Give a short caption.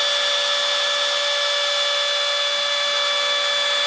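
Router spindle of a homebuilt CNC mill running with a steady high whine as it cuts florist foam.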